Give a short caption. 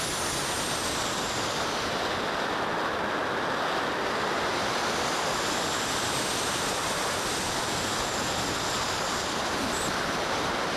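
Airflow rushing over the microphone of a camera mounted on a model glider's wing in flight: a loud, steady rush with a high hiss that swells and fades several times as the glider banks and circles.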